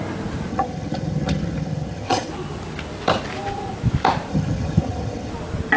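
Meat cleaver chopping pork on a wooden chopping block: three sharp chops about a second apart in the middle, with lighter knocks before and after.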